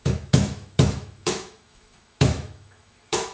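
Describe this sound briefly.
Cajon played by hand in a slow tientos compás: about a dozen strokes in uneven groups. Deep bass strokes from the centre of the face carry the accents, with lighter snare slaps between them.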